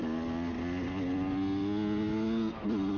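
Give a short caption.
Two-stroke Yamaha dirt bike engine running under way.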